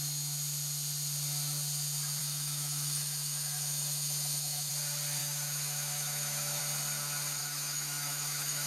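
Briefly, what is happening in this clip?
CNC 3018 desktop router milling MDF: the spindle motor's steady whine with a small end mill cutting the board, running without a break as the machine traces the part.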